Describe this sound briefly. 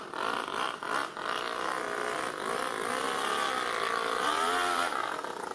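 Toyan FS-L200 two-cylinder four-stroke nitro engine in an RC truck, revving hard as the truck drives off under throttle. The pitch rises and falls several times.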